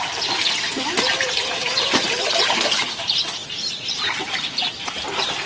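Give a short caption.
Water splashing and trickling in a concrete fish tank as plastic baskets are dipped and lifted to scoop fish, with scattered short pitched calls over the steady hiss.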